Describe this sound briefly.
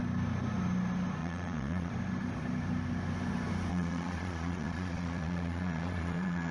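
CrossCountry Voyager diesel multiple unit departing, its underfloor diesel engines working under power with wheel and rail noise as it pulls away past the platform.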